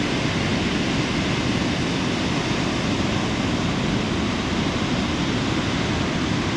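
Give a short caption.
Ocean surf on a sandy beach: a steady, unbroken wash of breaking waves, heaviest in the low rumble.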